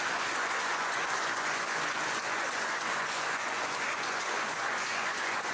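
Audience applauding, steady clapping.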